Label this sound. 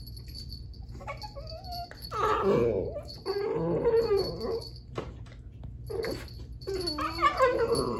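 dog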